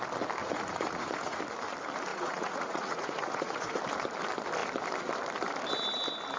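Football crowd applauding steadily, a minute's applause with the players standing lined up at the centre circle. A referee's whistle blows once, briefly, near the end.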